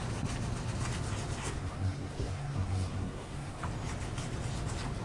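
Fingers rubbing and handling a die-cut cardstock heart, with light papery scratching throughout and two small taps near the start.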